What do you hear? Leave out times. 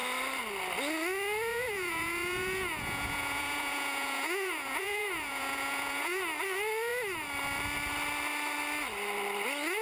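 Traxxas Slayer 4x4 RC truck's nitro engine, heard close up from a camera mounted on the truck.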